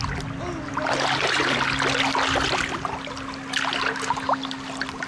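Creek water splashing and sloshing irregularly, with scattered knocks, over a steady low hum.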